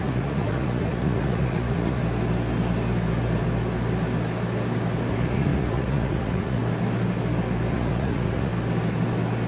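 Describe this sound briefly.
Room air conditioner running with a steady low hum.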